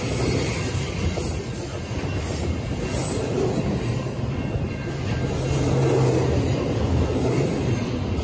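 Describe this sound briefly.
Freight train wagons rolling past at close range.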